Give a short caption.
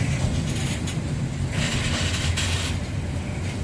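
Loaded double-deck car-carrier freight wagons rolling past close by: a steady rumble of wheels on the rails with many short clicks as the wheels cross rail joints.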